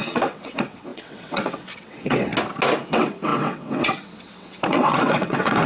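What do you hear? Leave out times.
Hard plastic clicks, knocks and rustling as red plastic fire-alarm sounders are picked up and shifted about in a cardboard box.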